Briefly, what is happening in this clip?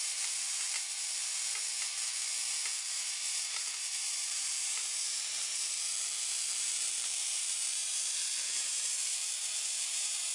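High-voltage electrical discharge sizzling and hissing steadily.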